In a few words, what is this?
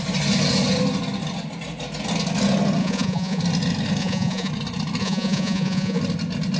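car engine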